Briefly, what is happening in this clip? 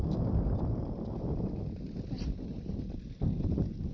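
Wind buffeting the microphone: a rough low rumble that swells and dips.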